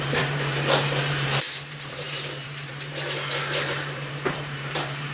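Steel tape measure being extended up a wall to the ceiling, with a few clicks and knocks of the tape and its case, the loudest about one and a half seconds in, over a steady low hum.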